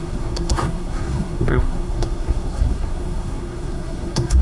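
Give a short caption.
Computer keyboard keystrokes and mouse clicks, faint and scattered at irregular intervals, over a low steady hum.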